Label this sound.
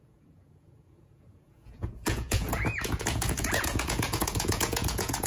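dog claws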